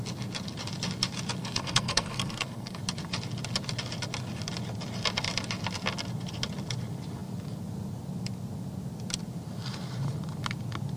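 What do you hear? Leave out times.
A whitetail buck feeding from a trough.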